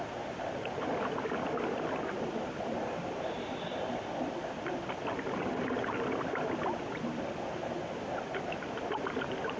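Muffled underwater noise picked up through a dive camera housing: a steady low rush with scattered crackling clicks and a brief hiss about three and a half seconds in.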